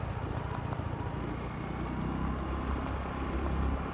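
A small motorbike running steadily while ridden along a paved road, with engine, road and wind noise blending into a continuous low rumble.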